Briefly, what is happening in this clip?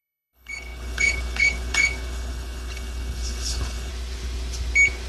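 Ricoh MP C copier's operation panel beeping with each press of its keys and touchscreen: scattered single beeps.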